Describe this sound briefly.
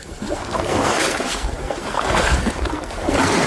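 River water washing around a wading angler, with wind buffeting the microphone as a steady rumble.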